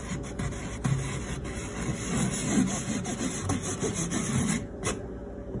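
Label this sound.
marker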